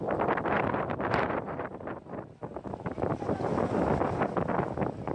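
Wind buffeting the microphone, a loud, uneven rumble that rises and falls in gusts.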